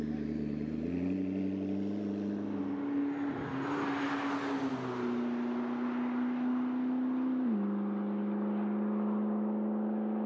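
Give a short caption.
McLaren MP4-12C twin-turbo V8 engines running under throttle, the pitch falling, rising and stepping between steady notes as the revs and gears change.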